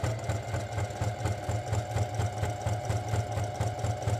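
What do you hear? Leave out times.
Domestic sewing machine stitching along the edge of an embroidered crest on a jersey.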